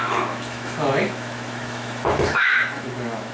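A dog barking: two sharp, high barks about two and a half seconds apart, with a weaker one in between.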